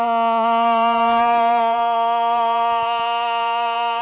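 A man holding one loud, steady 'ooh' on a single pitch, sung as loud as he can push it at a phone decibel meter six inches from his mouth, which reads in the mid-80s dB.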